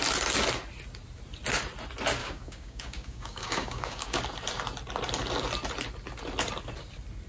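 A plastic bag of bonsai soil crinkling loudly as it is picked up, then soil being poured from the bag into a bonsai pot: a soft, grainy rustle with occasional crinkles of the bag.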